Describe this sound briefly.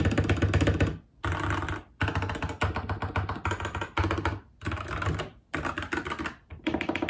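TM680 65% mechanical keyboard with stock ART Box Red linear switches and PBT keycaps, typed on directly on a bare wooden desk with no desk mat.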